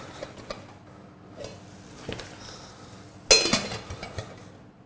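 Stainless steel pan with its lid on being handled on the hob, with light metal clicks and one loud metallic clatter of lid against pan about three and a half seconds in, then a few lighter clinks.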